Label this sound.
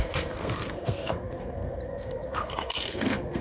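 chip bag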